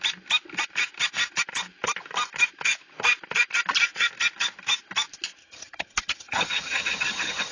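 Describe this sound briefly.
Cordless drill driving screws into pine pallet slats.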